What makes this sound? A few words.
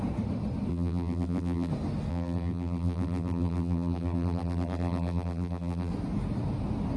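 freight train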